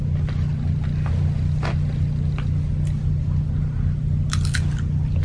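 A person chewing food close to the microphone, with scattered short crunches and clicks, a cluster of them about four and a half seconds in, over a steady low hum.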